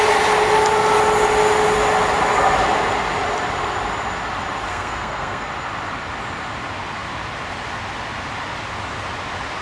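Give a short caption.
A train passing.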